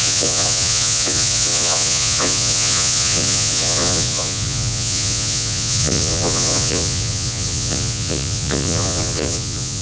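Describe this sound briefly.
A spoon scraping and stirring roasted semolina and sugar in an aluminium pot.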